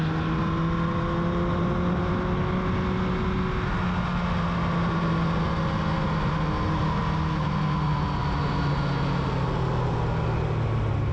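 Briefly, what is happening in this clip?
Carbureted Yamaha YZF-R1's inline-four engine running steadily.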